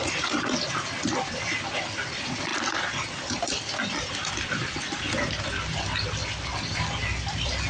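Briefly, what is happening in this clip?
Wet slaps, knocks and small splashes of live-caught fish, red tilapia and dark fish, being handled in a plastic basin, with a few short sharp hits standing out.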